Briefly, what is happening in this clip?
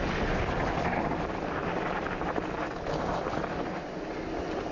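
Steady rush of wind on the microphone mixed with tyre and trail noise from an e-mountain bike riding fast down a dirt and gravel track, with a few small knocks from bumps.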